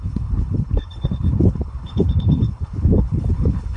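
Carp bite alarm on the rod rest giving two quick runs of rapid high beeps, about a second apart, the sign of line being drawn over its sensor. Heavy wind buffeting on the microphone is the loudest sound throughout.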